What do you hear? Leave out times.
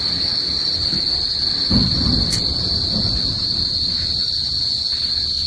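Crickets singing, one continuous high-pitched trill, with a few soft low thumps here and there.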